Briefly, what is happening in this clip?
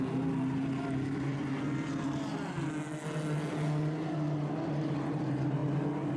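Several Outlaw Tuners compact race cars running together around a dirt oval, their engines held at steady high revs, with the pitch wavering slightly up and down through the turns.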